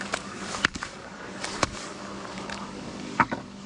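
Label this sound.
motorboat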